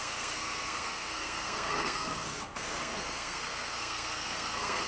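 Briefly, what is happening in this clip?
Hot-water extraction carpet-cleaning wand spraying and sucking as it is drawn across carpet: a steady rushing hiss.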